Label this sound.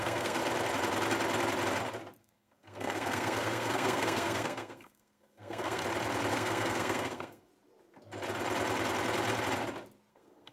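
sewing machine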